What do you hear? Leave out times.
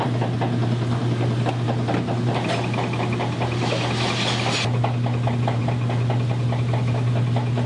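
Noodle-making machine at work.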